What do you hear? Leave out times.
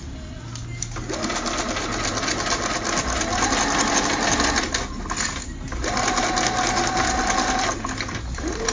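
Bernina activa 130 sewing machine stitching through fabric in spurts.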